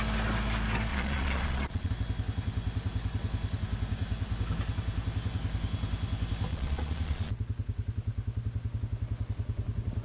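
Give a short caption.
Compact tractor engine running steadily under load while pulling a back blade grading a gravel road, broken by two brief gaps. The sound turns thinner.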